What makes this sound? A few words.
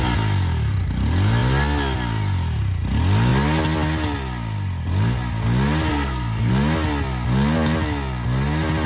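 motorcycle exhaust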